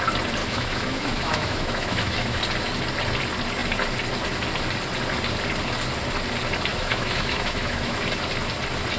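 Cubed squash and vegetables cooking in a sauce in a nonstick frying pan: a steady sizzle and simmer with scattered small pops.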